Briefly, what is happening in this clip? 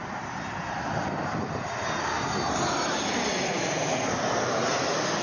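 Airplane flying low overhead, its engine sound growing to a peak with sweeping pitch as it passes.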